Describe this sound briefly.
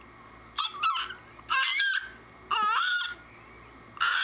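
An 8-month-old baby boy squealing.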